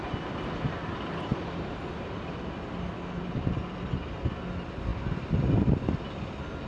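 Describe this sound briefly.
Airbus A330-300's Rolls-Royce Trent 700 jet engines at approach power as the airliner comes in low to land.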